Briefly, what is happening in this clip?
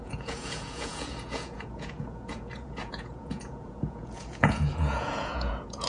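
Close-up eating of instant ramen with dumplings: chewing and biting, with several bursts of slurping noodles and broth, and small clicks of a metal spoon against the plastic bowl.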